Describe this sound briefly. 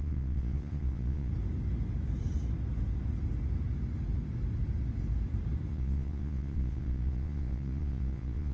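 Steady low rumble of an airliner heard from inside the cabin, engines and rushing air, on final approach to the runway.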